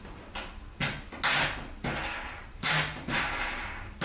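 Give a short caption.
Handling sounds from a prototype camera being assembled by hand.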